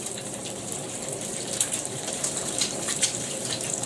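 Slice of haggis frying in hot oil in a frying pan: a steady sizzle with scattered small crackles and pops.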